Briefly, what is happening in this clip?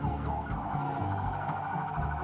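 Fire truck siren.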